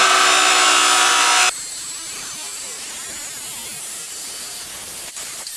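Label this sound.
chop saw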